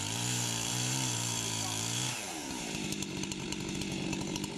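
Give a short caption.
Husqvarna two-stroke chainsaw cutting into the base of a boxelder trunk.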